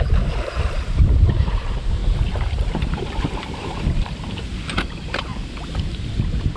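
Wind buffeting the microphone in heavy low gusts, with water splashing as a hooked redfish thrashes at the surface. There are a few sharp splashes in the second half, the last as the fish is scooped into a landing net.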